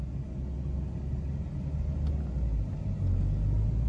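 Land Rover Defender engine and drivetrain heard from inside the cabin, driving slowly along a rough bush track, a steady low running noise that grows a little louder about three seconds in.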